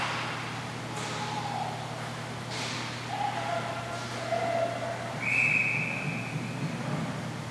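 Indoor roller hockey rink sound: a steady hum, a few sharp clacks of sticks and puck from play at the far end, and short distant shouts. A single high whistle blast of about a second comes about five and a half seconds in.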